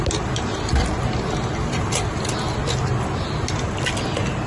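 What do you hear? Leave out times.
A stainless steel wire skimmer clicks and scrapes against a clay cooking pot (handi) as whole boiled chicken pieces are lifted out of the broth.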